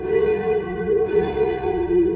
P.za Vescovado, Caorle VE, Italia - Bells of the Cathedral of Caorle
Suono delle campane del Duomo di Caorle (Venezia, Italy)